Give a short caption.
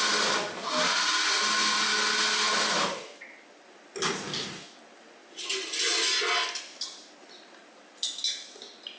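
Small electric blender running, chopping chillies, garlic and lime juice into a thick chilli paste.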